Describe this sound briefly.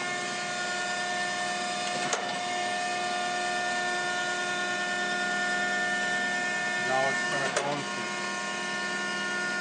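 Mattison surface grinder running with its table traversing: a steady hum of many tones from the machine.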